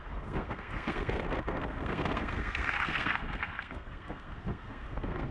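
Wind buffeting the microphone of a camera held on a moving car, over the steady rumble of the car towing the snowboarder. A brighter hissing rush swells briefly about halfway through.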